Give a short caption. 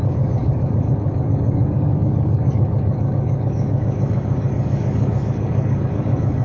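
Diesel express train's underfloor engines droning as the train pulls out of a station.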